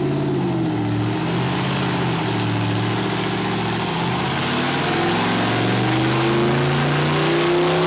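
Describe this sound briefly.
GM LQ4 6.0-liter V8 with a stage 2 cam, loaded on a hub dyno.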